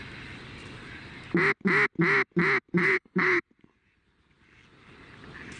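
Six loud, evenly spaced hen-mallard quacks blown on a duck call, each note rising and then falling in pitch, starting about one and a half seconds in after a steady background hiss.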